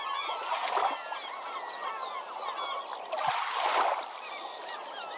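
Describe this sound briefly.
A flock of birds calling.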